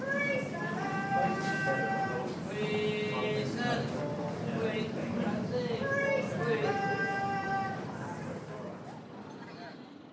London Borough of Southwark, Greater London, UK - Evening Standard Vendors London Bridge Station
Duo by two Evening Standard Vendors during the evening rush hour.